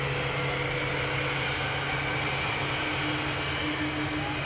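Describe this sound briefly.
Airbus A300-600ST Beluga's two General Electric CF6 turbofan engines running at low taxi power as the jet rolls past. The sound is a steady engine hum with a faint high whine.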